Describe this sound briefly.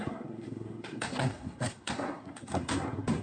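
Wooden boards and cabinet frames being wrenched apart and knocked about during a shack's demolition: about ten irregular knocks and clatters, over a steady low hum.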